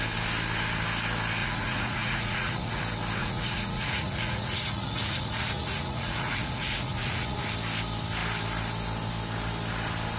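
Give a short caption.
Gravity-feed double-action airbrush spraying topcoat paint onto a small metal part: a steady hiss of air and paint.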